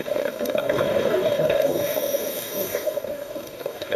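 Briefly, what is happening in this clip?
Scuba diver breathing through a regulator underwater.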